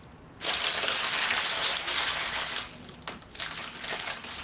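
Foil wrapper crinkling as it is crumpled in the hands: a loud crackling that starts about half a second in, then softer broken crinkles near the end.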